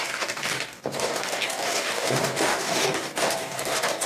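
Plastic soft-bait packets crinkling and rustling as they are handled and slid into a clear plastic storage box, with irregular light clicks and taps.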